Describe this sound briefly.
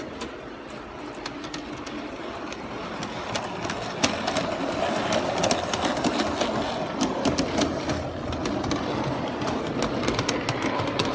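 G-scale model freight cars rolling along garden-railway track, the wheels running on the rails with many irregular sharp clicks.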